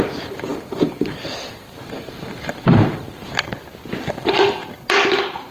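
Footsteps on paving stones and handling of a plastic fuel canister. There is a thump about three seconds in and sharp knocks later.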